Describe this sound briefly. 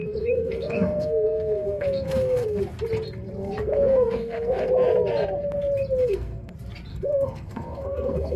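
Ringneck doves cooing without a break, one rise-and-fall coo after another with several birds overlapping, and faint high chirps running through it.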